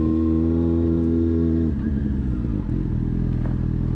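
Motorcycle engine running at steady revs while riding. About two seconds in, its note drops to a lower steady pitch.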